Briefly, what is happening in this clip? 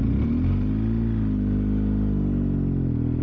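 BMW R1250GS Adventure's boxer-twin engine running under way.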